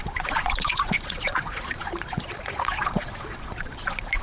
water on rocks, calm, manitoulin
Calm water light lapping onto rocks, summer (2008). Zoom H2 internal mics.
calm, rocks, water